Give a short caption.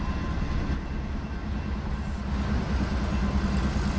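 Diesel freight locomotives rumbling as they pull a double-stack intermodal train through a grade crossing.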